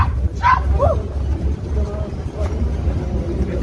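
A dog barking twice in quick succession, then giving a short yelp about a second in, over a steady low rumble.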